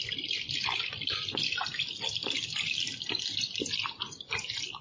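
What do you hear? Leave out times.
Hot melted beef tallow poured from a stainless steel pot through a fine mesh strainer into a glass mason jar.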